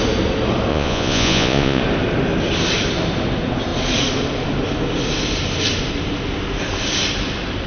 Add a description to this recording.
near one of the main entrance gates. (geek note: SD702 audio technica BP4025)